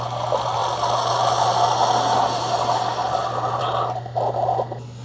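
Keurig K155 coffee maker's end-of-brew air purge: a rush of air blown through the K-cup for about four seconds, then a brief second puff, pushing the last coffee out of the pod.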